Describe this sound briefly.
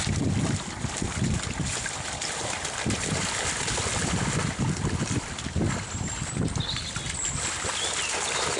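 White lion cubs splashing and wading through shallow muddy flood water.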